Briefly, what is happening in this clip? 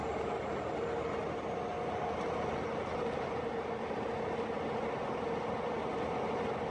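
M35A2 2½-ton military cargo truck driving at steady road speed, heard from inside its cab: its multifuel turbo-diesel and drivetrain running loudly and evenly under tyre and road noise, with a constant whine.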